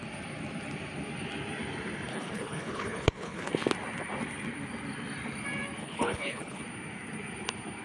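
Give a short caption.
Road traffic noise on a highway.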